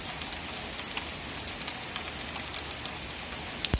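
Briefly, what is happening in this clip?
Steady rain falling, with a dense patter of drops hitting a surface.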